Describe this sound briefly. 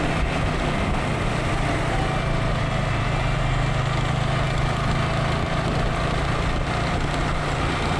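Road noise heard from a moving motorcycle: its engine running steadily under wind and tyre noise, with a truck and a bus passing close by.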